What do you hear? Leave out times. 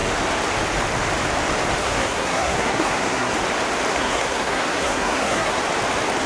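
Shallow rocky river rushing steadily over riffles.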